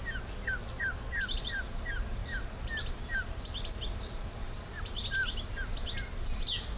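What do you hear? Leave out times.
Countryside dawn chorus: several birds singing and chirping, with repeated runs of quick short notes and sharper high chirps, over a low steady background rumble.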